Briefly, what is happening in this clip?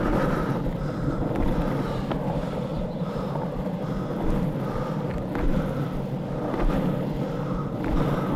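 Longboard wheels rolling over tarmac.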